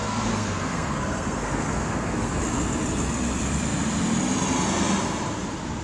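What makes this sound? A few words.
civil defense siren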